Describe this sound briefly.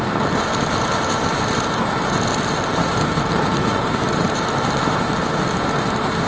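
Electric motor and propeller of a small foam FPV model plane, heard from its onboard camera: a steady whine over rushing air noise.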